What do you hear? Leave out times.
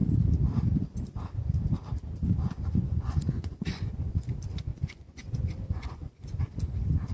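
A chestnut colt's hooves thudding in deep arena sand as it lopes in circles on a lunge line: an uneven run of dull, low beats.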